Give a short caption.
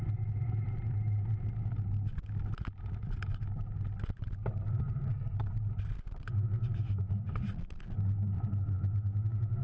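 Electric motor of a Juiced RipCurrent S e-bike running as it rides a rough dirt trail. A steady low hum with a higher whine is carried straight into the camera through a rigid aluminum handlebar mount. It drops out briefly a few times, with scattered knocks and rattles from bumps.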